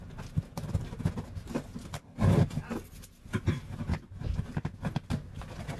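Cardboard shipping box being opened by hand: packing tape slit with a key and torn, and the flaps pulled and handled, giving irregular scrapes, rips and knocks, loudest about two and a half seconds in.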